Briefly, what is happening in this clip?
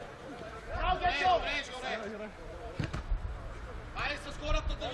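Football being kicked during play on an artificial-turf pitch, with scattered distant shouts from players.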